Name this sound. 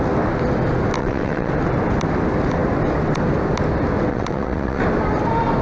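luggage trolley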